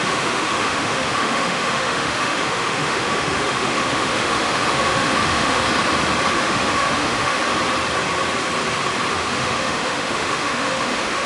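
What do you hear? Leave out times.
Mark VII Merchandiser in-bay car wash's top dryer blower running steadily on its oscillating drying pass.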